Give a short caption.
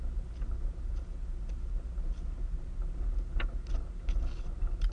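A car driving on a town street, heard from inside the cabin: a steady low road and engine rumble, with light clicks and rattles at irregular moments.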